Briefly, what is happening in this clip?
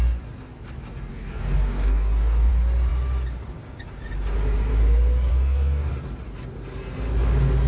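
MB-trac 1300 tractor's diesel engine heard from inside the cab, pulling up through the gears.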